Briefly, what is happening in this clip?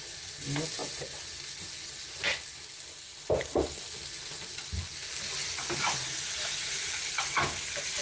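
Food sizzling in a frying pan with a steady hiss while a utensil stirs it, clicking and scraping against the pan, with a few sharper knocks.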